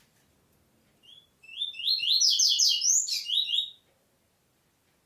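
Double-collared seedeater (coleiro) singing one loud phrase of quick, sweeping whistled notes, lasting about two and a half seconds.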